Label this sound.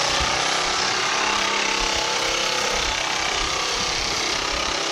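reciprocating saw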